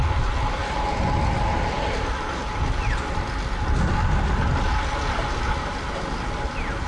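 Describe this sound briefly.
Wind buffeting the microphone and tyre and road noise from a road bike being ridden at speed, with a faint steady tone running above the rumble.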